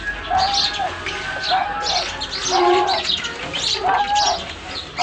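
Diamond doves cooing in short repeated notes about once a second, mixed with many quick high chirps from other small birds in the aviary.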